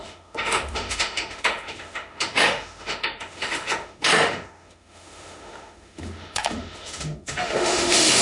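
A series of irregular knocks and clicks, then a bathtub tap is turned on near the end and water starts running steadily into the tub.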